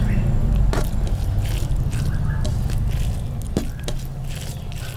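Fingers squishing and mixing rice with dal and fish curry on a plate: soft wet squelching, with about three sharp clicks, over a steady low hum.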